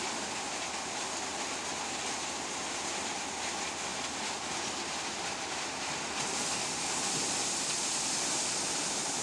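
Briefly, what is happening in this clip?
Tractor-driven maize dehusker-sheller running: a steady, dense mechanical rushing noise of the drum and blower.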